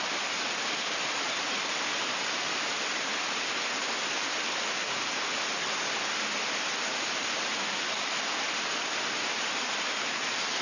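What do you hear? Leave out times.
Steady rushing of a forest stream, even and unbroken.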